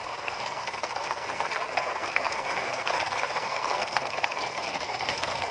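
Plastic toy dump trucks loaded with gravel rolling over wet, gritty dirt: a steady rattling and crunching of the plastic wheels and loads over the grit.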